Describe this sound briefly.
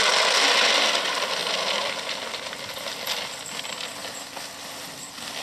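Cattle feed being handled from plastic sacks into a plastic bucket: scattered knocks and rustling.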